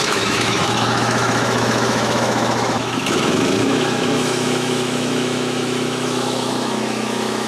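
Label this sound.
sawmill engine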